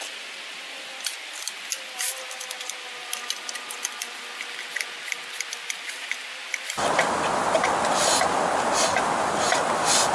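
Chopsticks clicking and scraping against a metal mess tin as the last of the food is shovelled out, in quick irregular taps. About two-thirds of the way through, a steady hiss rises abruptly behind the taps.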